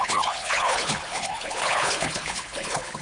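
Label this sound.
paddling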